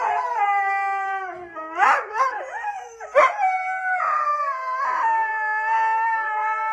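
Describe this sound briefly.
A husky howling and 'talking' in long, wavering, drawn-out calls, several in a row with short breaks between them, each note sliding up and down in pitch before holding.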